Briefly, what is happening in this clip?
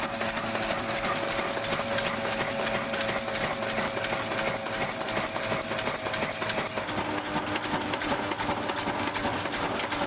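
Old Ruston Hornsby horizontal diesel engine running under load, powering a chakki flour mill, with a fast, even mechanical clatter.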